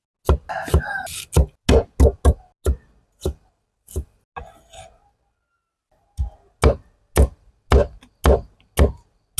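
Large knife chopping ginger on a thick round wooden chopping block. A first run of about six uneven strokes is followed by a pause of a few seconds. A steady run of strokes then follows, about two a second.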